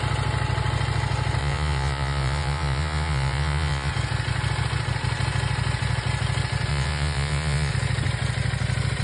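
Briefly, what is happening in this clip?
CFMOTO 800NK's 799 cc parallel-twin engine idling steadily in neutral, a deep, punchy exhaust note with no revving.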